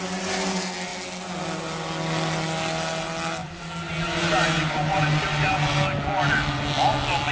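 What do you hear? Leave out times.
A pack of four-cylinder Dash Series stock cars racing on an oval, several engines running at once, their notes rising and falling as the cars pass.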